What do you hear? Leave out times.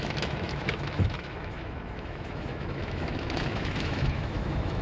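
Automatic car wash heard from inside the car's cabin: water and foam spraying and pattering on the windshield and roof over a steady low rumble.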